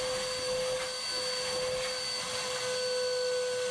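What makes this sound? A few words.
vacuum cleaner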